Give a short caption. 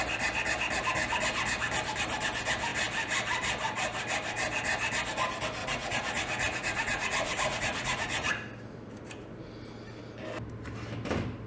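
Small hand file rasping back and forth in a mounting hole of a throttle position sensor clamped in a vise, lengthening the hole into a slot.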